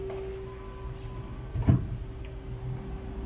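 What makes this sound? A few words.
hum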